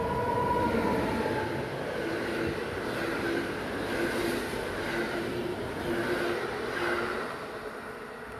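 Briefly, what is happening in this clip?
Locomotive-hauled Intercity passenger train running through a station at speed.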